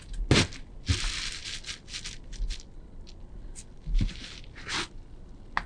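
Climbing shoes and hands scuffing and scraping on sandstone holds as a climber moves under an overhanging roof: a run of short, irregular scrapes, with a sharp knock about half a second in.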